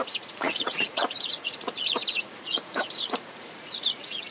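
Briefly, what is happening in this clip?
A brood of young chicks peeping constantly in quick high chirps, with a broody hen clucking low now and then. Scattered short clicks are heard among the peeps.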